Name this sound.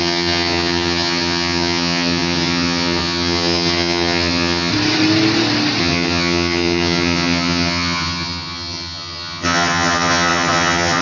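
tractor engine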